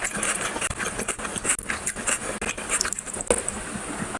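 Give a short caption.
Close-miked wet eating sounds: a hand squishing and mixing rice with fish curry on a plate, with chewing and lip smacking, a dense run of small wet clicks.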